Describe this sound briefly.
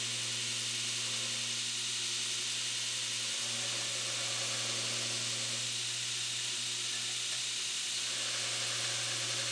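Belt grinder running, with a steel workpiece ground against the moving abrasive belt: a steady motor hum under a loud, even hiss of belt on metal. The hiss eases briefly a few times as the piece is shifted or lifted.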